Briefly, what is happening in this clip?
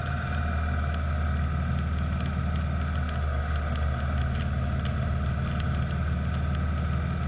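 Motorcycle engine running steadily at highway cruising speed, with wind and road noise.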